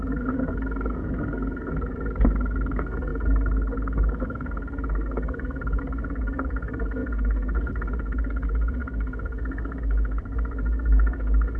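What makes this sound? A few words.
bicycle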